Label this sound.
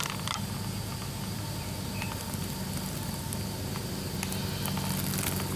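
handling noise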